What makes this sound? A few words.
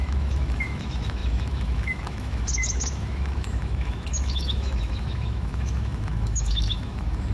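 songbird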